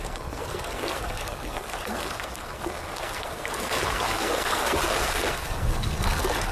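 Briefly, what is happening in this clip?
Ocean surf washing onto a sandy beach.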